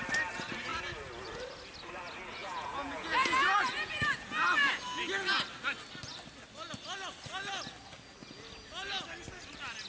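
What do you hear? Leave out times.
Several voices shouting short calls across a football pitch during play, each cry rising and falling in pitch.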